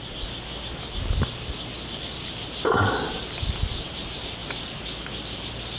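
Long-nosed pliers being worked at a hook in a small channel catfish's mouth as it is held on the grass: a few brief, soft handling rustles and scrapes, about one and two and a half seconds in, over a steady high-pitched background hum.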